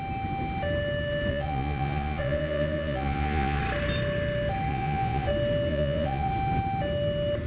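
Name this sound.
level crossing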